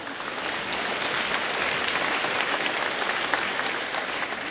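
Audience applauding, building up over the first second and tapering off near the end.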